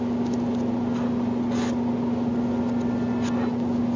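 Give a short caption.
Felt-tip marker scratching and squeaking on paper in short strokes, over a steady low hum that is louder than the writing.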